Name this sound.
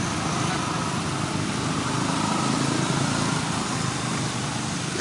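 background noise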